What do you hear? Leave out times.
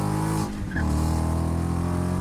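2015–2017 Mustang GT's 5.0 Coyote V8 through a Magnaflow Street cat-back exhaust with straight-through mufflers and an X-pipe, heard at the tailpipe under acceleration: a deep exhaust note whose pitch climbs steadily.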